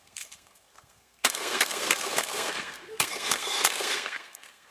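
A rapid string of shotgun shots starting about one and a half seconds in, roughly six or seven reports with a long echo after each.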